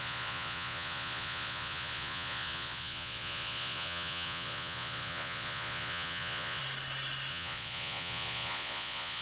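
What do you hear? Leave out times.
CNC plasma torch cutting steel plate.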